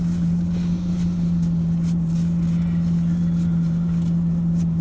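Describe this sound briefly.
Steady low hum of a parked car's cabin, running throughout.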